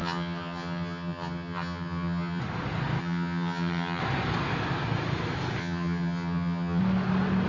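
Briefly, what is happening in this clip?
Steady low rumble of motor traffic.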